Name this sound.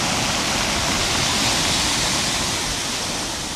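sea waves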